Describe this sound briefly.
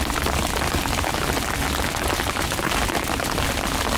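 Rain falling on an umbrella: a dense, steady patter of drops.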